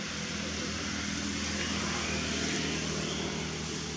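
A motor running with a steady low hum, with faint high squeaks about two seconds in.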